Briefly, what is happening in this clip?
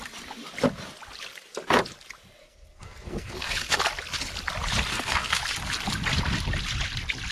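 Dogs' paws splashing and slapping through meltwater on lake ice, in irregular strokes, with wind rumbling on the microphone.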